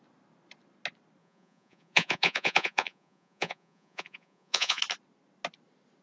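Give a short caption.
Computer keyboard typing, sharp separate key clicks in short runs.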